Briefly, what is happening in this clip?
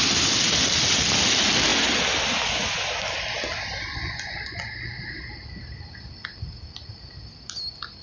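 Hi-rail truck running along the railroad track and moving away.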